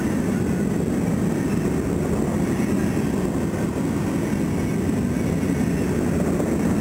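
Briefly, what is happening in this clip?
Freight cars (covered hoppers and tank cars) rolling past fast: a steady loud rumble and clatter of steel wheels on the rails.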